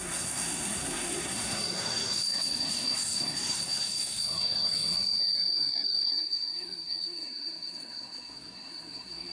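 Freight cars of a CSX manifest train rolling past, wheels and cars rumbling and rattling on the rail. About one and a half seconds in, a steady high-pitched wheel squeal starts and holds. The rumble eases off somewhat after the middle.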